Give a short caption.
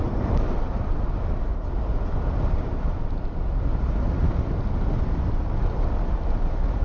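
Steady rumble of a vehicle on the move, with road noise and wind on the microphone, and no clear engine tone standing out.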